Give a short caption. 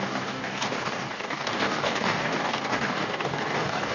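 Rain pattering on a moving car's windscreen, many small drop impacts over a steady rush of tyre and road noise on wet tarmac.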